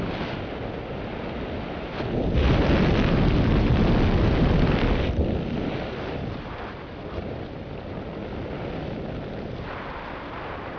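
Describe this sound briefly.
Wind buffeting a helmet camera's microphone during a parachute canopy descent: a heavy, rumbling rush of air.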